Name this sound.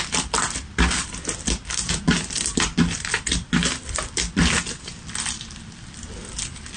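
slime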